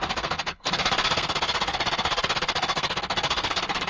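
Slag being knocked off a freshly laid stick-electrode weld bead: a fast, even rattle of metallic taps, with a brief break about a second in.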